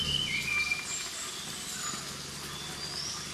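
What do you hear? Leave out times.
Forest birds calling: a scatter of short, clear whistled notes at several different pitches, overlapping one another.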